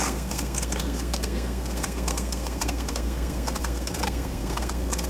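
Kitchen knife peeling the skin off a large, firm hard-fleshed peach (ttakbok): a run of quick, irregular crisp clicks and scrapes as the blade cuts through the skin.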